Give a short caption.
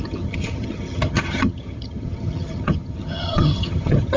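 Steady low vehicle rumble.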